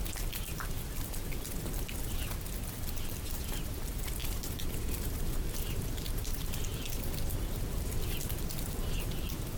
Vebron, France - Endless rain
Rain doesn't stop. I wait in a refuge, as it's lenghty, it's cold and I am soaked.